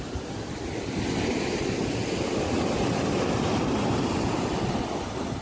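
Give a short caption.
Sea surf breaking and washing up a sandy beach.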